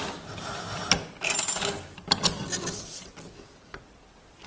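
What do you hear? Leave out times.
Hand-operated bandsaw blade tooth setter being worked: irregular sharp metal clicks and clacks from its lever and clamp as a bandsaw blade's teeth are set one by one.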